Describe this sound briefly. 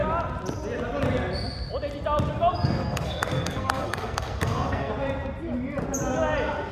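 Basketball game in a large, echoing sports hall: the ball bouncing on the court and sneakers squeaking, with players' and bench voices calling out across the floor.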